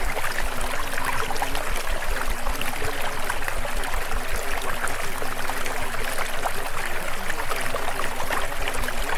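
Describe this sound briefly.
Steady rushing sound of flowing stream water, unchanging, over a constant deep hum.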